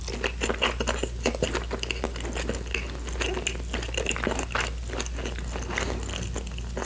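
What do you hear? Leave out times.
Close-miked chewing of a mouthful of tteokbokki, with many small sharp mouth clicks.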